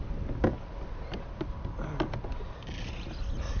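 Steady low rumble of wind on the microphone and choppy water against a kayak, with a few short clicks and knocks scattered through.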